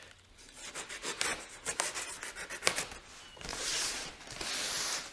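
Cardboard box being handled and turned: cardboard rubbing and scraping against the hands and the bench, with scattered light knocks and a longer scraping stretch near the end.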